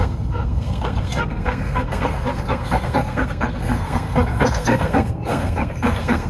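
Golden retriever panting steadily in quick, even breaths, out of breath from chasing balls.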